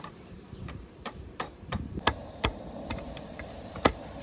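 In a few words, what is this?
metal plate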